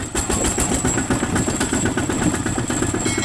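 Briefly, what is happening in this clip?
Single-cylinder diesel engine of a ZT two-wheel walking tractor chugging steadily with an even, rapid pulse as the tractor drives along.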